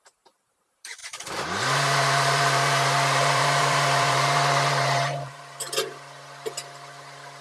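A motor starting about a second in: its pitch rises quickly and settles into a steady hum under a loud hiss. About four seconds later the hiss cuts out, leaving a quieter steady hum with two knocks.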